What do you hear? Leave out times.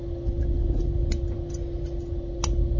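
Light metallic clicks and ticks at irregular intervals from a hook pick working the pin stack of a Guard Security padlock during single pin picking, over a steady low hum.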